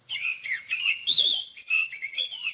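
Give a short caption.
Oriental magpie-robin (kacer) singing.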